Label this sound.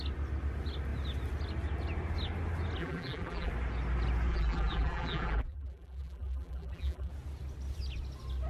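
rooster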